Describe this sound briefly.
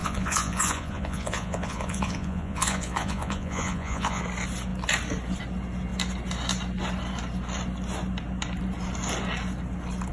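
Husky crunching and chewing tortilla chips, sharp irregular crunches at uneven intervals, over a steady low hum.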